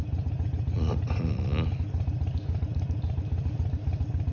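Harley-Davidson Sportster Iron 883's air-cooled V-twin, fitted with an open air filter, running at low revs with a steady low pulsing beat as the bike creeps along a rocky dirt trail.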